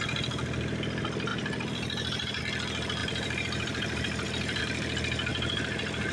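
Fishing boat's engine running steadily, with a fast, even pulse.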